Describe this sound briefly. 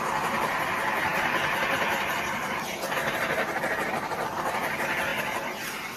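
Small handheld butane torch flame hissing steadily as it is swept over freshly poured epoxy resin to pop surface bubbles.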